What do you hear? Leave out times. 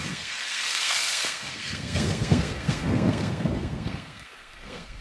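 Tent fabric rustling and flapping as a lightweight trekking-pole tent is shaken out and pitched.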